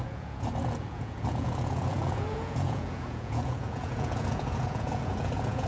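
Turbocharged diesel engine of a Limited Super Stock pulling tractor running loudly and steadily.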